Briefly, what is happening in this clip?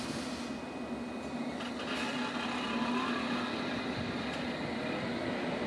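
London Underground S Stock train pulling out of the platform, its traction motors whining up in pitch as it accelerates over the rumble of wheels on rails.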